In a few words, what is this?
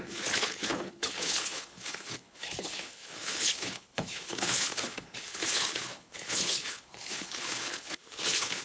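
slime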